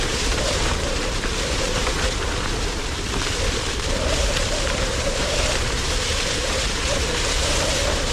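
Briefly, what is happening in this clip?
Storm wind battering a tent whose poles have snapped, the fabric pressed in and shaking, over a heavy unbroken rumble of wind on the microphone.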